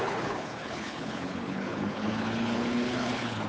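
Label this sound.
tram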